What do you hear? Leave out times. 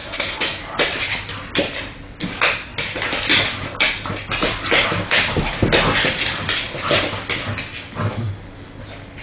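Staffordshire bull terriers scuffling with each other.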